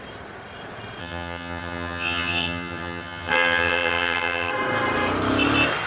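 Vehicle horns in road traffic: two quick short beeps, then about a second later a loud, long horn blast, and another pair of short beeps near the end, over steady road and engine noise from a moving motorcycle.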